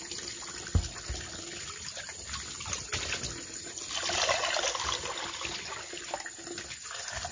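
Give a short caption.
Water running and trickling steadily, as from a tap or spout, with a few brief knocks.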